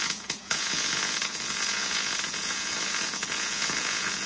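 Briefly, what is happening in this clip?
Electric arc welding on galvanized Unistrut steel channel: the arc gives a steady, loud crackle.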